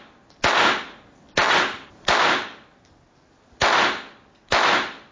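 Glock 44 .22 LR pistol firing five single shots at an uneven pace, each sharp crack trailing off in the echo of an indoor range.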